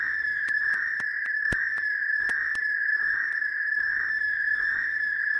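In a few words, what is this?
ringing tone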